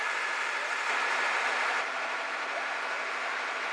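Fire engine's engine idling steadily, with a thin steady high whine over the running.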